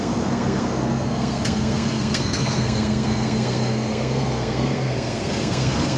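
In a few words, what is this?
machine drone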